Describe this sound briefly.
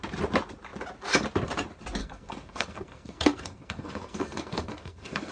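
Cardboard box and packaging being handled while items are lifted out: irregular taps, clicks and short rustles.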